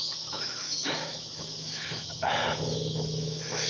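Steady high-pitched chorus of insects outdoors at dusk. A low vocal sound from the man begins about two and a half seconds in and lasts to near the end.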